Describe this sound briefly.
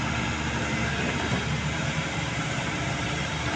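Caterpillar 320D hydraulic excavator's diesel engine running steadily as the arm and bucket work in sand.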